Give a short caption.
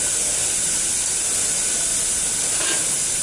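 A steady hiss, strongest in the high end, with a few faint clicks and taps of a metal wrench on the stainless steel machine frame.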